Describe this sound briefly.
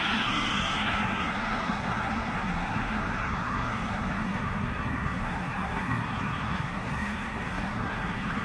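Seoul Metro Line 4 subway train running, a steady rumble and rush of the ride heard from inside the car.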